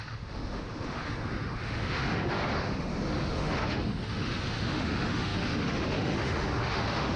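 Wind buffeting the microphone at speed during a fast downhill ski run, a loud rushing rumble mixed with the hiss of sliding over packed snow, easing briefly twice.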